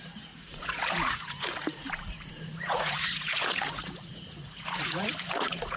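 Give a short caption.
Outdoor pond ambience: a steady high-pitched insect drone with short snatches of voices.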